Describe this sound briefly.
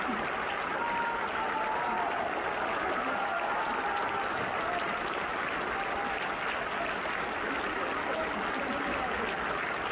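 Theatre audience applauding steadily in a sustained ovation after a male dancer's ballet solo.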